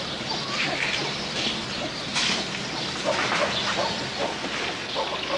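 Soft, irregular rustling and breathy noises as a man and an adult male gorilla move against each other in a bed of straw, over a low steady hum.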